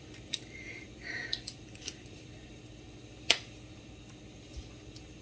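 A few scattered light clicks and taps, the sharpest about three and a half seconds in, over a low steady hum.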